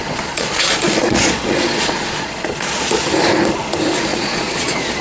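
Handling of an Apple TV's white cardboard box: a couple of light knocks about a second in as the box is turned over and set down, then soft rustling and tapping as the cardboard inner tray is handled.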